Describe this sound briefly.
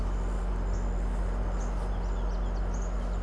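Outdoor background: a steady low hum and hiss, with small birds chirping now and then high above it.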